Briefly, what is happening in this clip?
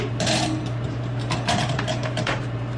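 A metal spatula clinks and scrapes against a metal baking sheet as baked cookies are lifted off, with scattered clanks of pans and dishes over a low steady hum.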